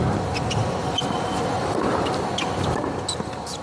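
Tennis rally on a hard court: rackets striking the ball and the ball bouncing, a handful of sharp pops at uneven intervals over a low steady crowd hum.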